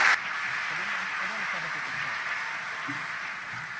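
Audience applauding after a speech, dropping abruptly in level shortly after the start and then fading away, with faint indistinct voices underneath.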